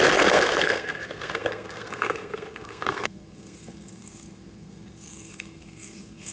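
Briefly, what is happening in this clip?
Plastic toy pieces and containers handled by hand: scattered clicks, rattles and crinkles, including a zippered ball-shaped toy case and a container of small beads.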